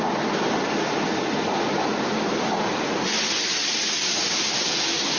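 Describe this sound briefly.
São Paulo Metro Line 1 train pulling into the station.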